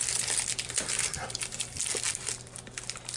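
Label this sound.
plastic wrapper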